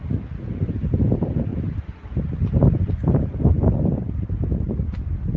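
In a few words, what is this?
wind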